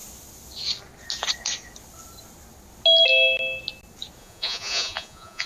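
Zoom's participant-join chime: a short falling two-note ding-dong about three seconds in, after a few sharp clicks about a second earlier.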